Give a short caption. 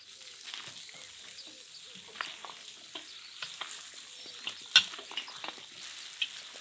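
Chunks of meat and sliced onions frying in a pot: a steady sizzle with the scrapes and knocks of a spatula stirring them.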